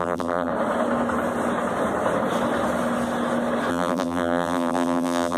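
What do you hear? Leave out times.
Escalator running: a steady mechanical hum and rumble.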